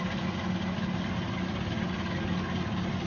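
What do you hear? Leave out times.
Kubota DC-105X combine harvester's diesel engine running steadily while the machine cuts rice: an even, deep engine hum with a constant mechanical noise over it.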